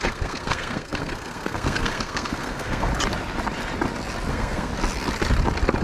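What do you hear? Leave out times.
E-bike being ridden over a rough trail.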